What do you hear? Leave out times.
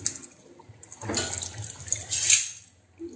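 Dough sticks for yu char kueh (Chinese fried crullers) deep-frying in hot oil in a steel wok, the oil sizzling and crackling with many small pops. A metal spatula and tongs knock and scrape against the pan now and then as the sticks are turned.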